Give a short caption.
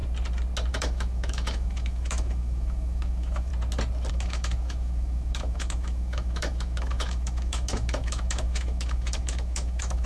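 Typing on a computer keyboard: irregular runs of keystrokes with short pauses, over a steady low hum.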